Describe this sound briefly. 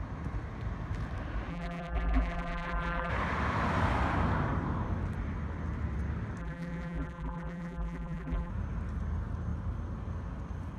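A car passing on the road.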